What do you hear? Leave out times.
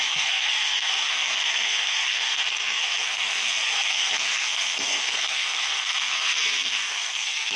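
Silkworm pupae sizzling as they stir-fry in a wok, a steady hiss, with the spatula scraping and tapping against the pan now and then.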